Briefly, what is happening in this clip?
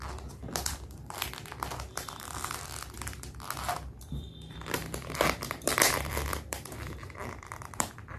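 Crinkling and crackling of a clear plastic lid being pried and peeled off a black plastic takeaway food container.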